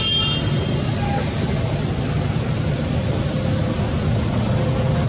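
Steady low outdoor rumble, with a brief high-pitched squeal with several overtones at the very start.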